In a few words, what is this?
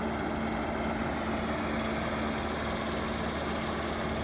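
combine harvester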